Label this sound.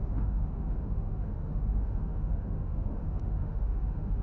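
engine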